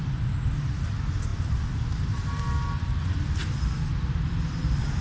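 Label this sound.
cat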